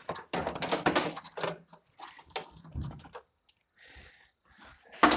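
Clicking, rattling and scraping of an old charging plug and its cable being worked out through a car's fuel-filler opening: rapid clicks for about two seconds, then a few sparser ones, and a single knock near the end.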